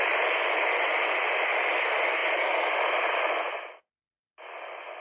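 Retevis Ailunce H1 handheld radio's speaker hissing with its squelch open. It is receiving a very weak unmodulated test carrier of about −112.5 dBm on 144.600 MHz, right at the threshold where its squelch breaks. The hiss cuts off about four seconds in and comes back quieter half a second later.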